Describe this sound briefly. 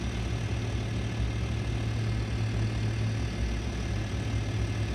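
A vehicle engine idling steadily: a low, even hum with no change in speed.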